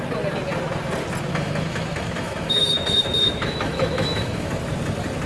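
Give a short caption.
Outdoor street ambience: indistinct voices of a gathered group over a steady bed of traffic noise.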